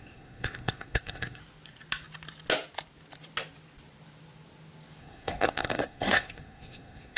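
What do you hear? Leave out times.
Pressed highlighter powder being scraped and broken up in its plastic compact with a plastic spatula: quick scratchy crunching with many small clicks.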